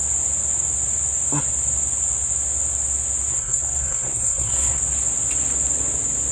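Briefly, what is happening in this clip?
Insects droning steadily in a continuous high-pitched buzz.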